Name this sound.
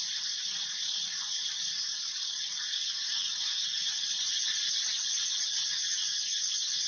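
insects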